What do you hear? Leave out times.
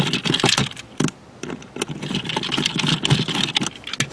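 Rigid plastic dashboard trim around the glovebox opening being flexed and pulled aside by hand.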